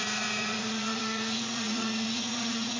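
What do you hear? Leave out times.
Handheld rotary grinder running at high speed with an abrasive bit, grinding and polishing inside a port of an aluminium cylinder head. The steady whine wavers a little in pitch as the bit is worked against the metal.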